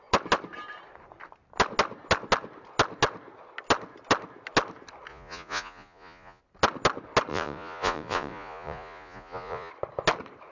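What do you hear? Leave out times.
Rapid semi-automatic pistol fire from a red-dot-sighted handgun during a timed practical-shooting stage.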